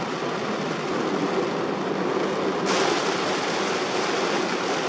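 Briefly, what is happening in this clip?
Torrential rain beating on a car and tyres hissing through flooded road spray, heard from inside the moving car as a steady rushing noise.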